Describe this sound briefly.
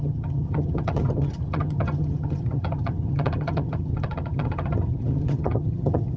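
Road rumble inside the cabin of a moving 2001 Volkswagen Jetta GLX, with irregular rattling and knocking from the rear door panels. The owner suspects a loose rod inside the rear door panel rattling against the window glass.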